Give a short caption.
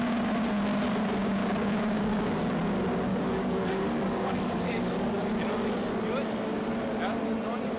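A pack of winged minisprint race cars running flat out around a dirt oval, many engines overlapping in a continuous, wavering drone that swells and fades as the field passes.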